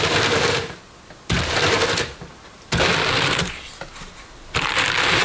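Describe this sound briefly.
Birds chirping.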